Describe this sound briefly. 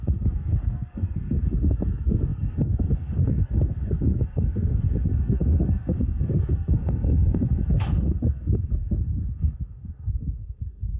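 Britânia 240 desk fan running close to the microphone.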